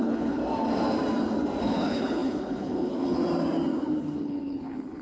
Soundscapes > Urban
final tram 2
tram, hervanta, finland